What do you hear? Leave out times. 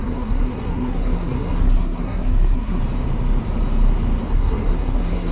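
Scania P360 truck's diesel engine running steadily under way, a constant low drone.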